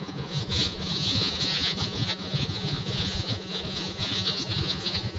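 Dry leaf litter rustling and crackling faintly and irregularly as monkeys shift and groom on it, busiest about a second or two in.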